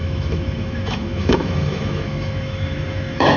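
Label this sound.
cookware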